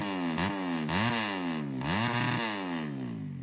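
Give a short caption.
Race-tuned Yamaha Jupiter Z four-stroke underbone engine with an open racing exhaust, revved on the stand in repeated throttle blips, its pitch rising and falling again and again.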